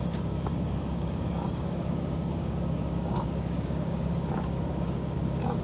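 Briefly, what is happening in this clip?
A machine engine idling, a steady low hum throughout.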